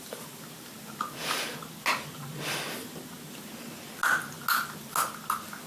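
A whippet-cross-Bedlington puppy chewing a raw chicken wing: a few soft wet gnawing sounds, then four or five sharp crunches in quick succession in the second half.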